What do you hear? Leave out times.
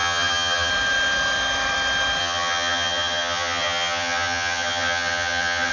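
Corded electric leaf blower switched on.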